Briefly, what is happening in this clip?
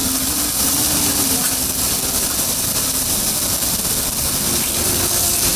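Steady sizzle of food frying on a hot griddle.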